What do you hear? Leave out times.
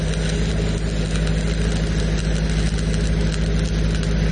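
Stick-welding arc from a low-hydrogen electrode on an uphill pipe weld, crackling and hissing steadily.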